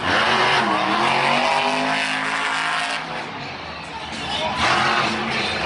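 Monster truck engine revving, its pitch sliding down and back up, then a loud burst of hard revving about four and a half seconds in as the truck takes a jump.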